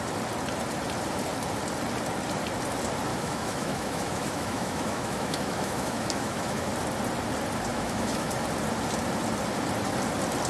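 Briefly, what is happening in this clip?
Heavy rain falling steadily onto wet ground, a dense even hiss with individual drops splashing through it.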